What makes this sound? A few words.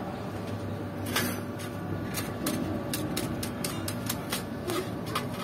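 burning rubber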